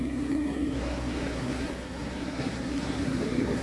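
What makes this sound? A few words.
excavator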